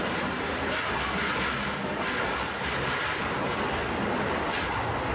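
Tokyo Metro 16000 series subway train heard from its front cab, running into a station: a steady rumble of wheels on rails, with a few clacks over rail joints.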